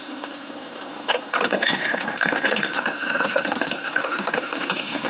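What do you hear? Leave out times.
Spatula stirring and scraping chicken and kimchi around a frying pan, with light sizzling.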